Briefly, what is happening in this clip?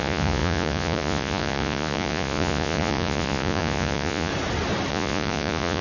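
Heavy rain falling steadily, a dense even hiss.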